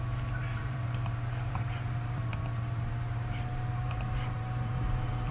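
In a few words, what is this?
computer mouse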